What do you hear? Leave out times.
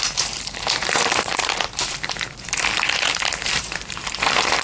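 Clear slime packed with flat purple shell-shaped pieces being squeezed and pressed by hand.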